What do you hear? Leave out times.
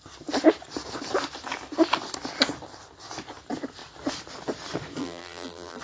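Four-week-old Scottish deerhound puppies suckling at their mother.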